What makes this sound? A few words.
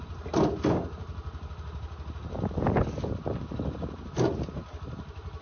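engine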